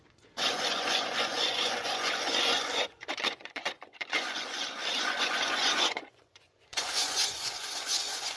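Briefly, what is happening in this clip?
Hand-cranked cast-iron ice shaving machine grating a block of ice against its turning blade, shaving it into snow-like ice.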